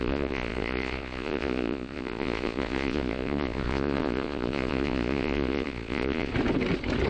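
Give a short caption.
Riding noise from a Nukeproof Megawatt e-mountain bike on a dirt trail: tyres rolling over the ground, wind on the microphone, and a steady run of small knocks and rattles from the bike over bumps.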